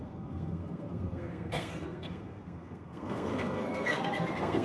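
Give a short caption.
K1M tram running, heard from inside the passenger car: a low rumble of wheels and running gear that grows louder as it gets under way.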